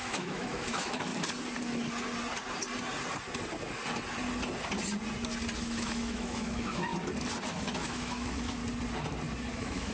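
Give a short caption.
A JCB's diesel engine running steadily while working, its drone dipping in pitch and picking up again a few times.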